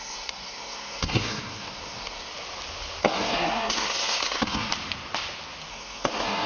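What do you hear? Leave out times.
Consumer aerial fireworks bursting overhead.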